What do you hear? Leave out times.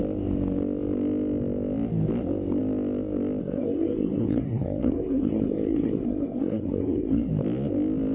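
KTM dirt bike engine under way, its revs climbing and dropping again and again as the rider works the throttle and shifts gears, with clatter from the bike over the bumps of a dirt track.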